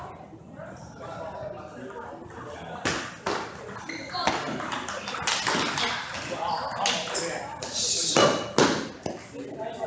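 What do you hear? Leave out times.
Table tennis ball clicking off the rubber-faced paddles and the tabletop in quick runs of sharp pings, with pauses between points.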